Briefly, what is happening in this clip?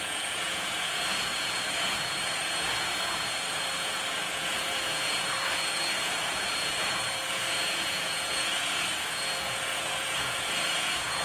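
Vacuum cleaner motor running steadily with a constant whine, broken by a few sharp knocks.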